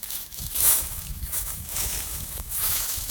Sound effects > Human sounds and actions
Footsteps recorded outdoors with boots on. Walking on grass and leaves.
field, recording, boots, outdoors, footsteps, leaves